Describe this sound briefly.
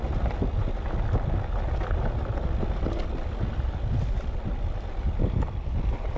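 Wind buffeting the microphone of a camera riding on an electric mountain bike, a steady low rumble.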